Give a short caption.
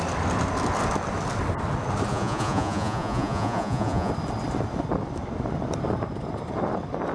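Heritage tram with a trailer car rolling past on street track.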